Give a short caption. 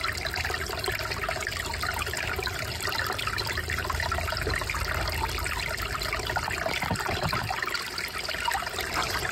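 Shallow, slow-moving creek trickling over and between rocks, a steady babble of water.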